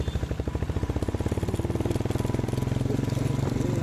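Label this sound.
motorcycle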